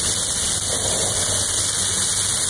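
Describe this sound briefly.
Ice pellets falling on the trees and ground: a steady, dense hiss of many small hits.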